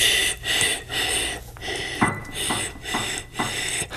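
A man whispering an 'ee' vowel in a string of short breathy puffs, each with a faint thin whistle-like pitch. He is tuning the vowel shape by whisper to find its resonant pitch before adding voice.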